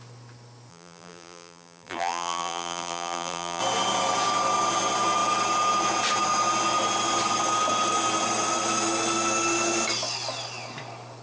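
An electric motor spins up about one and a half seconds in, runs steadily with a high whine for about eight seconds, with one sharp click midway, then winds down.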